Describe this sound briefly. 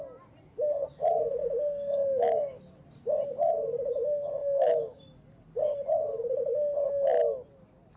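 A layered recording of dove calls: spotted dove, ringneck dove and zebra dove.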